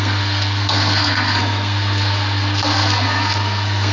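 XY-70BF automatic auger-filler sachet packaging machine running with a steady low hum. A sharp clack comes about every two seconds, twice here, each followed a moment later by a lighter click: the sealing and cutting jaws working once per stick pack.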